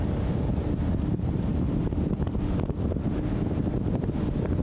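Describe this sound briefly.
Inboard engine of a 28-foot Nordic Heat V-hull powerboat running at a steady high-speed cruise, a constant drone, with wind buffeting the microphone and water rushing along the hull.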